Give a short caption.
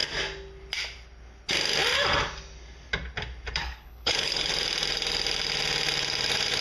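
Impact wrench hammering on a rusted sump bolt of a Briggs & Stratton engine. A few clicks as the socket goes on.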